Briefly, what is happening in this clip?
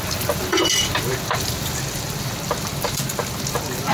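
Garlic, green chilli and spices sizzling in oil on a flat iron griddle (tawa), with scattered sharp pops and clicks.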